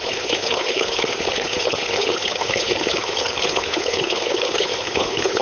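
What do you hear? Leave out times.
Kelkay Easy Fountain 'Cotswold Trough' garden water feature running steadily: thin streams of water pour from its spout and tap and splash into the water pooled in its troughs.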